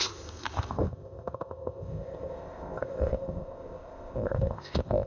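Muffled sound of a camera plunged under the sea: about half a second in, the open-air wind and water noise cuts off and gives way to underwater gurgling and knocks of water against the camera housing, over a steady hum.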